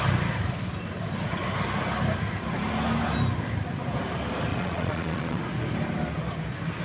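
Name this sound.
motorcycle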